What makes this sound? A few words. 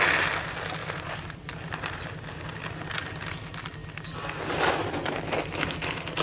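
pouring kibble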